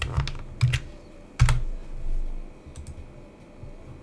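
Typing on a computer keyboard: a quick run of keystrokes in the first second, then one louder key press about one and a half seconds in, with sparse clicks after.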